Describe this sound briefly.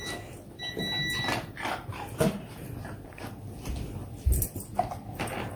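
Dog nosing and licking an ice cube on a tile floor: scattered faint clicks, taps and scrapes.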